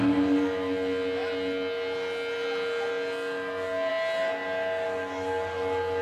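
Electric guitar feedback ringing through a stage amplifier: a steady held tone over low amp hum, with a single thump near the end.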